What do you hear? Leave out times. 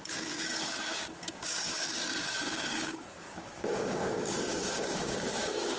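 Thompson bowl gouge hollowing the inside of a spinning spalted oak bowl on a wood lathe: a rough scraping cut.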